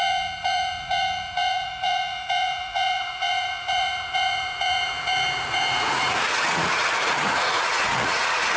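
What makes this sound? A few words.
crossing bell, train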